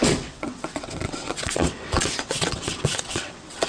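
Small card box and pieces of patterned paper being handled and fitted together by hand: irregular rustling of card and paper with scattered light taps and clicks, the sharpest one about two seconds in.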